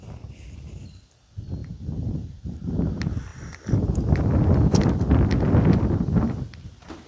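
Rumbling, rustling noise on a wired earphone microphone worn on the chest, with a few light clicks. It is loudest in the second half and fades near the end.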